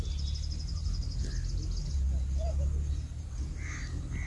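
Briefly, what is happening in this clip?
Rural ambience.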